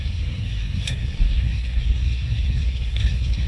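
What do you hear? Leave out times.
Turbocharged 4.8-litre LS V8 idling with a steady low rumble, heard from inside the car's cabin.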